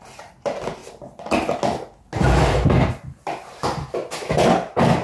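Small cardboard box being handled and closed: irregular knocks, scrapes and rustles of the lid and flaps, with a heavier thump about two and a half seconds in.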